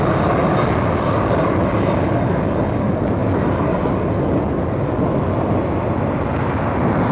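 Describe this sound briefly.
Boeing 747-400's four jet engines at takeoff power as the airliner climbs out past overhead.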